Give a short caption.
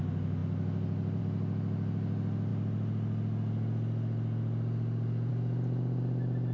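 A 4WD's engine running hard at steady revs under heavy load, pulling against a recovery strap on sand.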